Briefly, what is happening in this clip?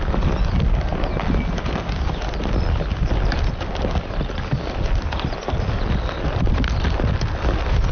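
A horse walking on a grassy dirt trail, heard from the saddle: soft, irregular hoof falls and knocks over a steady low rumble.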